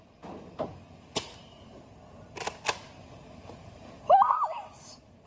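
Sharp plastic clicks and clacks, some in pairs, from a toy foam-dart blaster being handled and primed. About four seconds in comes a short high-pitched yelp from a child.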